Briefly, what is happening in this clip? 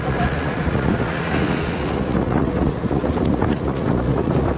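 A vehicle driving along a rough road, its engine and road noise a steady rumble with wind buffeting the microphone.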